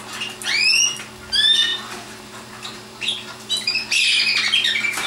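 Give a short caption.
Red-factor canaries.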